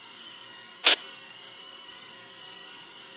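Steady hiss with faint, thin, high electrical whine tones over the Piper Cherokee 140's cockpit audio, broken by one sharp click about a second in.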